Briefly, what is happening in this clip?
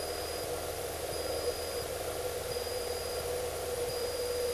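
Cessna 152's four-cylinder Lycoming engine and propeller at full power during the climb-out after takeoff, a steady drone heard from inside the cockpit.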